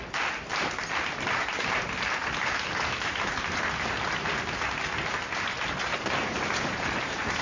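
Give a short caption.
Crowd applause.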